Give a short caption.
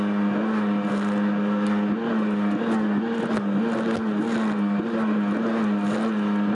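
1993 Sea-Doo XP personal watercraft's two-stroke engine running hard at high, steady revs, its pitch wavering slightly as the hull rides the water.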